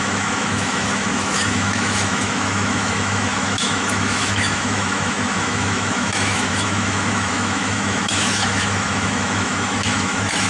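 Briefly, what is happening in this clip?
Steady low electrical hum from the running stove, with a few light ticks.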